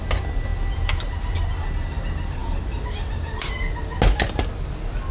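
Handling noises from cardboard craft work: scattered light clicks and taps as a cardboard propeller and tape are handled on a cutting mat. The loudest is a sharp click just under three and a half seconds in, followed about half a second later by a duller thud.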